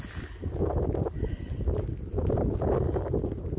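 Wind buffeting the microphone outdoors, a steady low rumble with irregular gusts and soft thumps.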